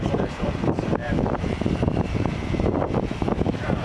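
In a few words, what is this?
hair clippers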